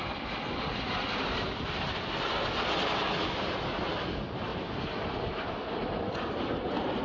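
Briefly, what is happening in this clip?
Red Arrows BAE Hawk T1 jets flying past in formation.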